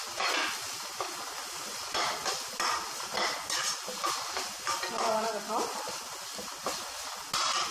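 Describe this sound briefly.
Perforated stainless-steel spoon stirring the green peas into a tomato-onion masala in a nonstick kadai over a steady frying sizzle.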